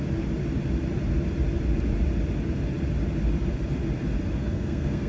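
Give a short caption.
Cabin noise of a Boeing 737-800 taxiing: a steady low rumble from its CFM56-7B engines at taxi power and the roll along the taxiway, heard inside the cabin by the wing.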